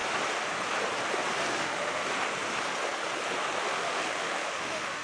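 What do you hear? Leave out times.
Sea water rushing and splashing along a sailing yacht under way, with wind buffeting the microphone: a steady hiss of wind and water, broken by a few momentary dips.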